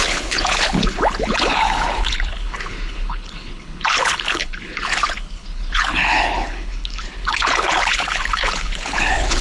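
Shallow river water splashing and sloshing around a wader's rubber boots and hands as a caught wels catfish is let go. The splashes come in separate bursts every second or two, loudest at the start.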